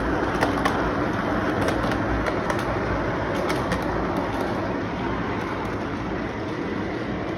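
Toy electric train running on its track as the locomotive and freight cars pass: a steady rolling rumble with a run of small clicks from the wheels and track, getting a little quieter after the last car goes by.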